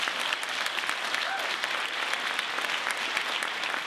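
Large audience applauding steadily, a dense crackle of many hands clapping.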